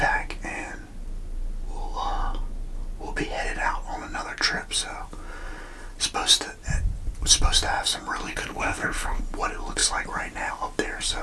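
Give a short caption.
A man whispering close to the microphone.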